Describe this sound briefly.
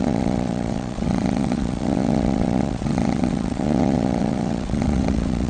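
A brown tabby cat purring, resting with its eyes closed.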